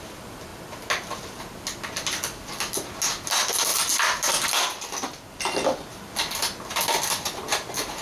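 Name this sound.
plastic wrapper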